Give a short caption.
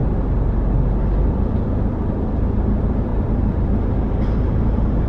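Car driving at steady speed: even engine and tyre rumble.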